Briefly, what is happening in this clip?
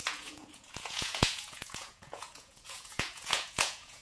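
Clear plastic wrapping crinkling and crackling as it is cut and pulled away from a small packaged box, with many sharp clicks scattered through it.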